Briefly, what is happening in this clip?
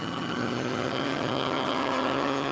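Porsche 981 GT4 race car's naturally aspirated 3.8-litre flat-six under hard acceleration.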